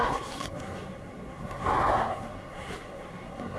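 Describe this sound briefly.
A man breathes out hard through the mouth on each push of a seated chest press machine.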